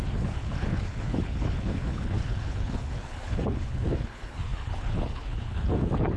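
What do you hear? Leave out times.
Wind buffeting the microphone of a camera on a moving bicycle, with the low rumble of the bike's tyres on a concrete path.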